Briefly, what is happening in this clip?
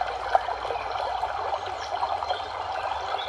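Steady rush of a flowing stream, with short runs of four or five quick high chirps repeating several times.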